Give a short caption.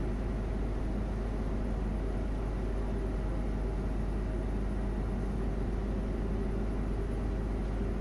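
Cabin sound of a Scania Castrosua New City articulated bus with a compressed-natural-gas engine and ZF Ecolife automatic gearbox, under way.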